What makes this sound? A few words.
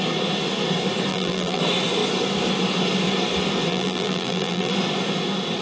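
steam locomotive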